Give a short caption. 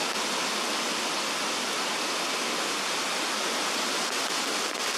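Steady rain falling through tree foliage, with sharp drops striking close by.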